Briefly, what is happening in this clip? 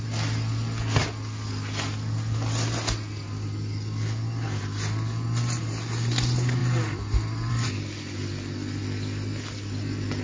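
Footsteps and the rustle of leafy peanut plants being walked through and pulled up, in scattered short crackles, over a steady low hum.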